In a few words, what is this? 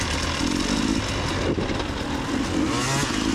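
dirt bike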